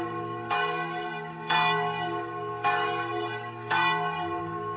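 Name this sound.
church bell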